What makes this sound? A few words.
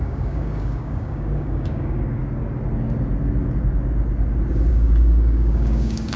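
traffic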